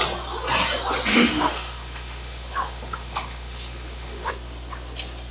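A congregation getting to its feet: shuffling and rustling of people and seats for about two seconds, then a quiet room with a steady low hum and a few faint clicks.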